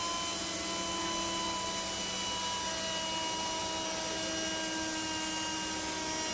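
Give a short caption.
High-speed router spindle on a Panasonic six-axis robot, trimming moulded plastic. It runs steadily as a constant rushing noise with several held whining tones that dip and shift a little now and then as the cut goes on.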